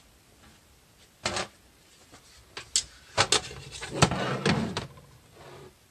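A metal sheet pan holding a silicone soap mold being handled on a work table: a single knock about one and a half seconds in, then clatter and scraping as the pan is slid into place, from about two and a half to four and a half seconds in.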